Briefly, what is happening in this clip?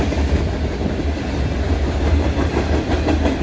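Long freight train of tank cars and covered hopper cars rolling past: a loud, steady low rumble with rapid clatter of the wheels over the rails.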